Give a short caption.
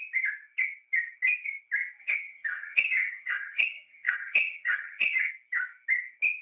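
Yellow-vented bulbul (trucukan) singing.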